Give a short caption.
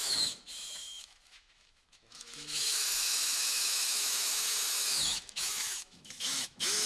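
Cordless drill boring through MDF down to the plywood beneath.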